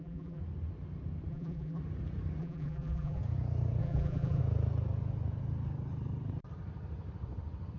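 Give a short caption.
Steady low rumble of road traffic.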